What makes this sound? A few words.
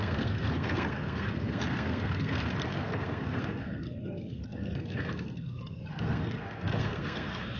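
vehicle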